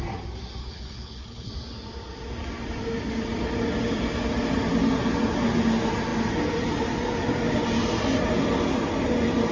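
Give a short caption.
A Sydney Trains Waratah double-deck electric train pulls out and accelerates. Its traction motors give a whine that climbs in pitch in several layers, over growing wheel and rail rumble.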